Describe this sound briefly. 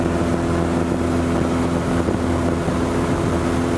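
Cessna 172 floatplane's piston engine and propeller running at high power through the takeoff run and climb, heard from inside the cabin. The note stays steady.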